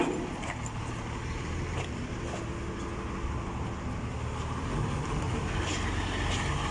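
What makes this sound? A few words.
forklift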